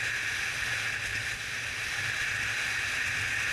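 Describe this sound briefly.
Kawasaki ZZR 1400's inline-four engine running at cruising speed, under steady wind rush on the microphone while riding.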